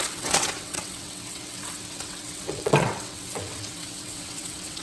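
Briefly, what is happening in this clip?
Alfredo sauce sizzling in a skillet over a steady low hum, broken by irregular bursts of rustling and scraping as shredded cheese is shaken in from a plastic container and stirred in with a spatula.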